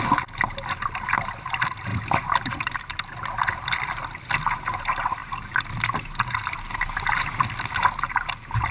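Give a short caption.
Kayak paddle strokes dipping and splashing in choppy water, with water slapping against the kayak's hull close by in an irregular rhythm.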